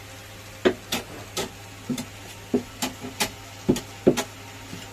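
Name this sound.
woodworking hand tool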